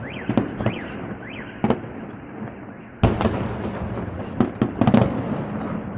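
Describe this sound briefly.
Aerial fireworks shells bursting in an irregular series of sharp bangs, each trailed by a rolling rumble.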